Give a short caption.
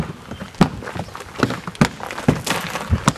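Plastic latches on a Pelican 1780 hard case being snapped open one after another: about ten sharp clicks, irregularly spaced.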